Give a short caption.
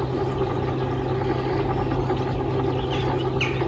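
Steady outdoor garden-pond ambience: an even low hum under a soft hiss.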